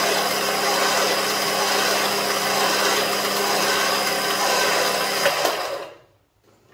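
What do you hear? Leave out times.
Small lathe running steadily with a steady hum as a steel shaft spins in its chuck and is hand-sanded with an abrasive pad.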